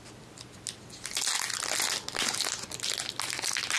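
Foil wrapper of a Pokémon trading card booster pack crinkling and tearing as it is pulled open by hand. It is quiet for about the first second, then a dense run of crackling rustles follows.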